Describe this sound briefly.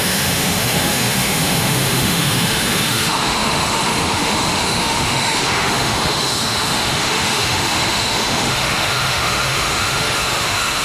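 Fighter jet engines running on the flight line: a steady loud rush with a high whine.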